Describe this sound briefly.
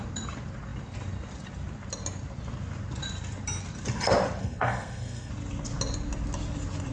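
Cutlery and dishes clinking at the table: light clinks with short ringing.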